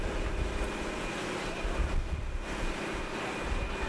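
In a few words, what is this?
train compressor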